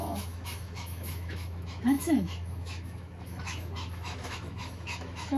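A small dog panting in quick, even breaths, with a short whine about two seconds in, over a steady low hum.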